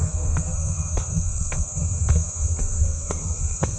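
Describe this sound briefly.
Steady high-pitched chorus of insects.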